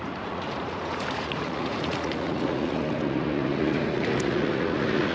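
Steady rushing noise of wind and moving water, growing a little louder toward the end.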